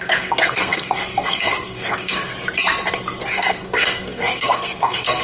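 Small metal shrimp fork stirring a thick miso marinade in a bowl, clinking quickly and irregularly against the bowl as it breaks up the lumps of miso.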